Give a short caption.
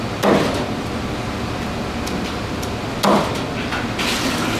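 A heavy Japanese kitchen knife chops through yellowtail head and bones onto a plastic cutting board: three sharp strikes.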